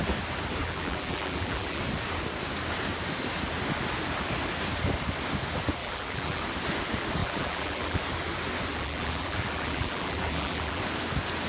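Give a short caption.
A moving boat's bow wave: water rushing and churning against the hull, with wind buffeting the microphone and a low steady hum underneath.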